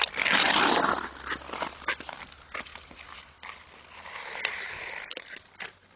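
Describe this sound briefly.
Ice hockey skates scraping across outdoor ice and a stick clicking against the puck.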